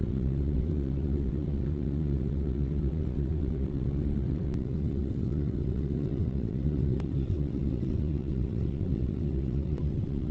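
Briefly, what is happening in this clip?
Steady engine and airflow rumble inside the cabin of an Airbus A320-200 in descent toward landing.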